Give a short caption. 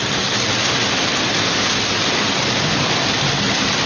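Märklin H0 model trains running on hollow stamped-steel M track: a steady metallic rattle of wheels over the rails, with the whir of the locomotive motors. It swells now and then as a train passes close.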